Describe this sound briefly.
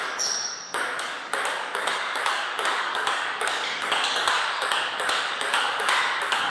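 Table tennis ball knocked back and forth, clicking off rubber-faced bats and bouncing on the table.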